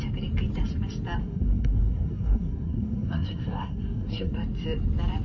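Steady low rumble of a jet airliner's cabin as it taxis after landing, with engine and rolling noise heard from inside the cabin.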